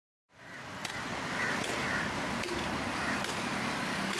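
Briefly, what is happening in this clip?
Outdoor road ambience fading in from silence, a steady hiss-like background.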